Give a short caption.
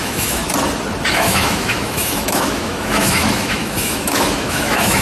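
Automatic edge-trimming wire mesh welding machine running through its cycle.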